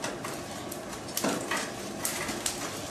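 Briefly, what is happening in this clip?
Coal forge fire burning with a steady rush and scattered crackles and pops, with tongs clinking and shifting in the coals now and then.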